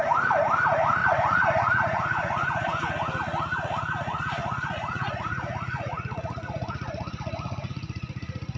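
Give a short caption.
Police escort car siren on a fast yelp.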